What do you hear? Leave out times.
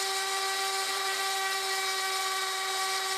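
Handheld rotary multitool spinning a fine pointed burr at high speed: a steady high whine with scratchy grinding as the burr scours rust off the corroded iron of an ancient axe blade.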